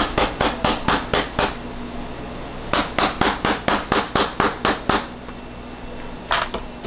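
Metal baking sheet of piped macaron shells rapped repeatedly on a counter in two quick runs of knocks, about five a second, then one more single knock. It is the step that knocks air bubbles out of the shells before they rest and bake.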